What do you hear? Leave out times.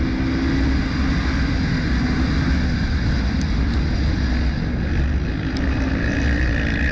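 Racing quad's engine running hard, loud and continuous, its pitch rising and falling again and again with throttle and gear changes, over a constant low rumble.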